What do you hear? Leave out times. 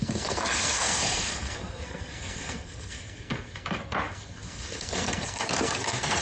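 Packaging being handled: plastic wrap rustling and styrofoam packing blocks scraping and creaking as they are pulled off an appliance.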